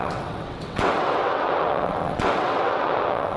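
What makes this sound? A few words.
handgun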